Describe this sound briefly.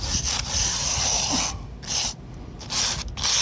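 A wire brush scrubbing back and forth in a rotten siding joint, scraping out crumbled, decayed material.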